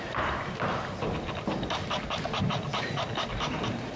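Beatboxing into a microphone: breathy puffs and sharp clicks, settling in the second half into a quick, even run of hi-hat-like ticks about six a second.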